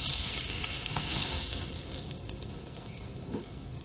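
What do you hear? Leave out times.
Vegetables sizzling in oil on a hot ridged griddle pan, with occasional sharp clicks of metal tongs against the pan as they are lifted off.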